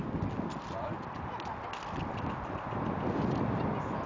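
Welsh Cob's hooves stepping on gravel in an irregular series of footfalls.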